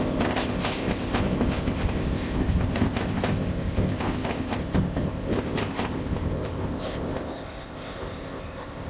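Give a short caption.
Passenger train cars rolling past at close range.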